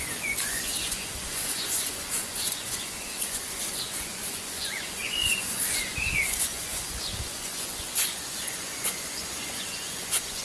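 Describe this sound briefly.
A Doberman sniffing at a hole in the soil with its nose pushed in, in short scattered sniffs.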